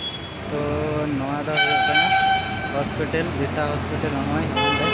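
Vehicle horns sounding twice in road traffic, each a steady blast held about a second: the first, and loudest, about two seconds in, the second near the end.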